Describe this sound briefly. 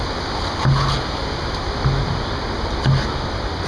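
Knife cutting through a yellow bell pepper onto a wooden cutting board.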